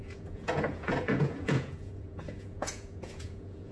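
A person getting up from a wooden dining chair at a table and moving off: a handful of light knocks and rustles in the first two seconds, the sharpest about halfway through, then two softer knocks.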